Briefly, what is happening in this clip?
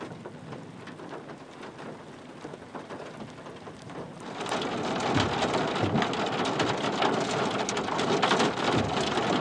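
Rain falling on a vehicle's roof and glass.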